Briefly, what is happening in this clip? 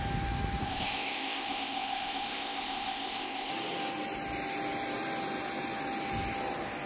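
Shark cordless stick vacuum running on an area rug, its motor holding a steady high whine over the noise of suction and brush roll.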